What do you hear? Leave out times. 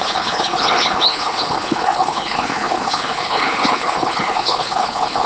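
Outdoor ambience of a steady insect chorus.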